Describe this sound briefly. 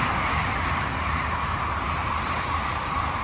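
Tokaido Shinkansen bullet train rushing through the station at high speed.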